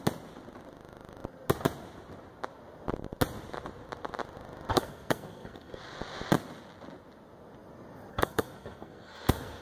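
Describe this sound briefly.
Aerial firework shells bursting.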